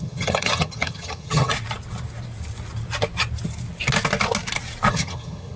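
A deck of tarot cards shuffled by hand: faint, irregular papery rustles and soft clicks of cards sliding against each other, with a louder flurry about four seconds in.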